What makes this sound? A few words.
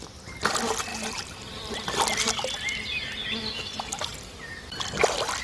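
water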